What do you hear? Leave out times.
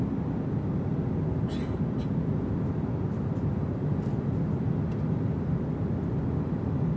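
Steady cabin drone of an Embraer E190 jet airliner in flight: engine and airflow noise heard from a seat inside the cabin.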